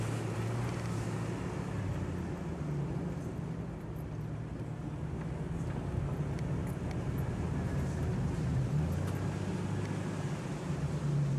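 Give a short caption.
Jeep Cherokee XJ's engine running at low revs off-road, heard from inside the cab.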